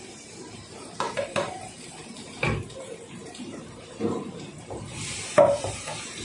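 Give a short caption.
Scrambled eggs and corn sizzling faintly in a frying pan, with scattered clinks and knocks of a tin and utensils.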